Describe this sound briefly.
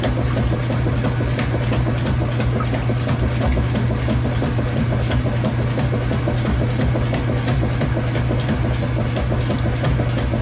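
Kenmore Ultra Fabric Care top-load washing machine with a KitchenAid Dual Action Agitator running: a steady motor hum under continuous churning and splashing of water, unbroken throughout.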